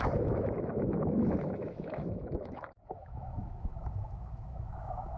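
Water noise as the camera goes under the pool surface just under half a second in, then the muffled sound of being underwater: a low rumbling of moving water with bubble clicks, and a faint steady hum in the second half.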